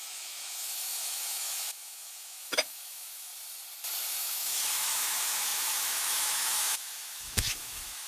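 Steady sizzling hiss of food frying in a pan, stepping up and down in loudness a few times. A short sharp click about two and a half seconds in, and a dull thump near the end.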